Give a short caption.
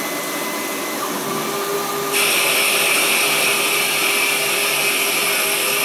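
Emcoturn 120 CNC lathe turning a metal part with a high-speed-steel tool: the spindle, driven by a 5 hp motor on a VFD, runs with a steady whine.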